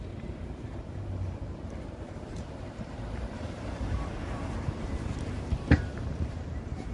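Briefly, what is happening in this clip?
Steady low rumble of wind and handling on a hand-held phone microphone outdoors.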